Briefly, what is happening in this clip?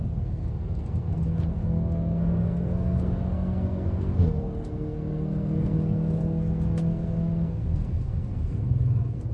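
Tuned VW Golf 7.5 R's turbocharged 2.0-litre four-cylinder driven hard. The engine note climbs with the revs and drops suddenly at quick DSG upshifts, several times over, with short sharp cracks now and then.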